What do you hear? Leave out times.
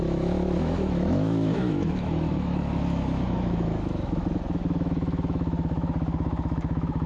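2019 Honda CRF450L's single-cylinder four-stroke engine running at low, fairly steady revs as the dirt bike rides a trail.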